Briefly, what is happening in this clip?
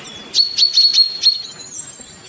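Songbirds singing.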